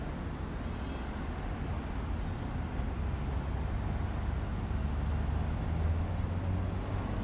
Pl. Hubert Dubedout, Grenoble, France - Dimanche matin
Près du pont traversant l'Isère, les bruits de la circulation.
11 September 2022, 09:50